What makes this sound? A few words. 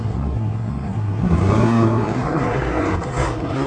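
truck engine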